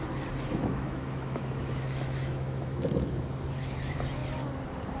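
Bow-mounted electric trolling motor running with a steady low hum that cuts off about five seconds in, over wind noise on the microphone. A short sharp click comes about three seconds in.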